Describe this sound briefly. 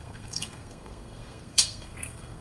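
Close-up mouth sounds of someone eating a bite of eggplant parmesan with spaghetti: quiet wet chewing with a few short sharp clicks.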